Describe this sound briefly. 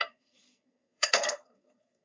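Kitchen handling sounds: a few sharp knocks and clatters of utensils and a cutting board being handled.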